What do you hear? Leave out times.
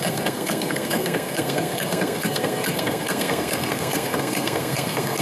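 1922 James Carter brass hot-air (Stirling-type) engine running, its piston, connecting rod and flywheel crank making a rapid, even clicking clatter.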